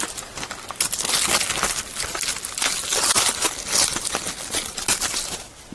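A plastic DVD case being handled: rustling and crinkling with several sharp clicks from the case, dying down near the end.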